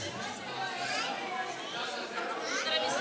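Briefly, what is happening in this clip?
Several people talking over one another at a table: a busy chatter of overlapping voices.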